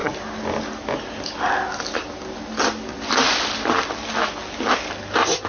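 Eating noises: sharp hissing breaths and sniffs from chili heat, mixed with chewing and a few clicks of a metal fork against a metal tray.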